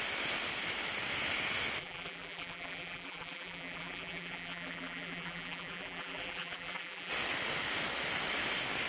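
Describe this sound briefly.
Steam locomotive 03 1010 (DR class 03.10) standing with steam blowing out low around its cylinders.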